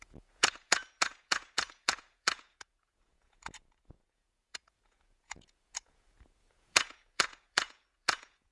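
Rapid 9mm gunshots at steel targets: a fast string of about eight shots, then a few single shots, then a quicker string of four near the end.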